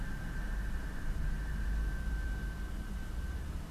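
Steady background noise from the recording: hiss and a low hum, with a thin high whine that fades out near the end.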